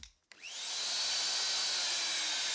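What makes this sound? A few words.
drill press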